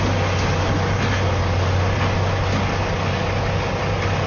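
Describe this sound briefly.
Heavy diesel engines of a Caterpillar 315C excavator and a dump truck running steadily with a deep drone, while the excavator's grapple drops demolition debris into the steel dump trailer with scattered knocks and clatters.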